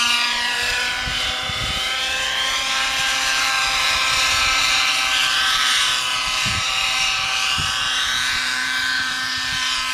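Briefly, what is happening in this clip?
600-size radio-controlled model helicopter flying aerobatics: a steady whine from its motor and spinning rotors, its pitch swooping up and down again and again through the manoeuvres.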